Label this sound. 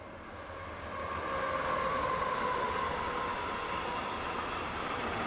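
freight train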